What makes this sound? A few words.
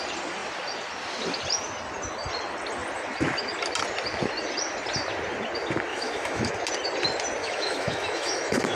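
stream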